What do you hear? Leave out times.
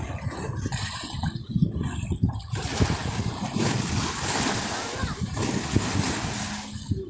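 Lake water sloshing and splashing in the broken cavity of a collapsed concrete pier.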